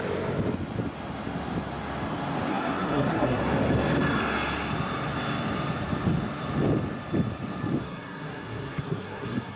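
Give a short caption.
Buses running along a city street: the low engine rumble of a double-decker diesel bus driving away.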